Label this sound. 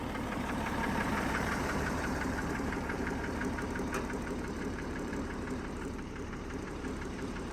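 truck engine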